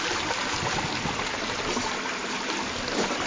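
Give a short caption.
Glacier meltwater trickling and running steadily over the ice.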